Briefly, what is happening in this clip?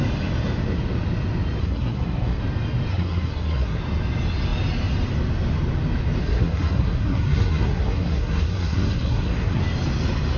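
Double-stack intermodal well cars of a CSX freight train rolling past, a steady low rumble of steel wheels on the rails.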